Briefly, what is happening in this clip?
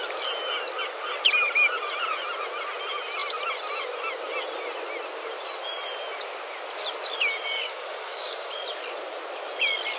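Field recording of birdsong.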